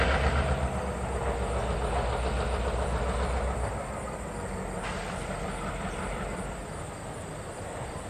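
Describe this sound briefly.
Diesel locomotive and freight cars moving during switching.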